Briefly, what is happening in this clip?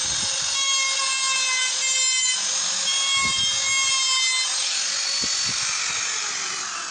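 Handheld trim router running at high speed with a steady whine while cutting a bowtie inlay recess into a solid wood slab.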